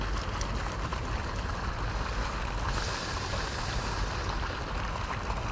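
Steady rush of moving water with a deep rumble beneath it. A brighter hiss swells up suddenly about two and a half seconds in and fades over the next second or two.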